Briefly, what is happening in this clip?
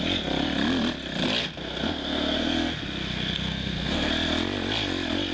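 Dirt bike engine revving up and down as it is ridden over rough singletrack.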